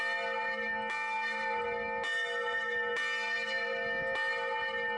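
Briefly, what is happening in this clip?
Large bronze church bell swinging and ringing.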